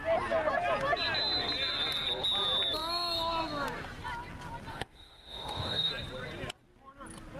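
Spectators' voices shouting over one another as a referee's whistle blows a long shrill blast about a second in, then a short second blast a little past the middle. The sound cuts out briefly twice near the end.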